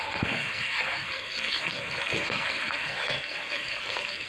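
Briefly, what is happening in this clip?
Leafy brush and tall plant stems rustling and swishing as someone pushes through dense vegetation on foot, with a few sharp snaps and cracks of stems or twigs.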